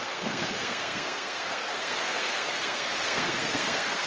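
Sea waves washing in over a rocky shore, with the surf swelling as a wave breaks over the rocks in the second half. Wind gusts rumble on the microphone now and then.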